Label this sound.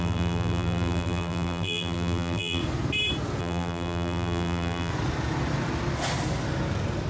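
vehicle horn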